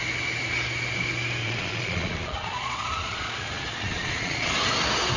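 A small RC monster truck's motor whining as it is driven. The pitch rises and falls, then climbs steeply and gets louder near the end as the truck speeds up.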